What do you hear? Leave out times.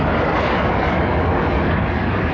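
Bombardier E-11A's twin Rolls-Royce BR710 turbofans at takeoff power during a touch-and-go climb-out, passing overhead. A high whine and a lower tone both slide slowly down in pitch as the jet goes over.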